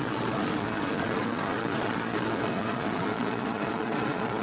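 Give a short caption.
JR West 105 series electric train standing at the platform with its onboard equipment and air-conditioning running: a steady hum made of several steady tones.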